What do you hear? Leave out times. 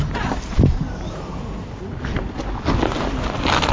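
A few clicks and knocks as the Volkswagen Golf's tailgate is opened.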